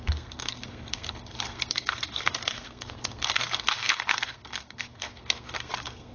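A foil Pokémon card booster pack being torn open and crinkled by hand: a run of sharp crackles and rustles, densest in the middle and dying away a couple of seconds before the end.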